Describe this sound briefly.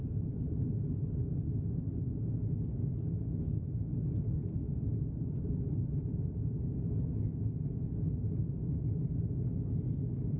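Steady low cabin rumble of an Airbus A330-200 in flight, engine and airflow noise heard from a window seat over the wing, with a couple of faint clicks.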